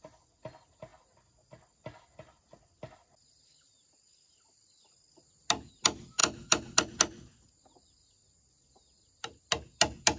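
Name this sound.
hammer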